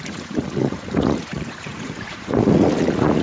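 Wind buffeting the microphone in uneven gusts, louder in the last second or so.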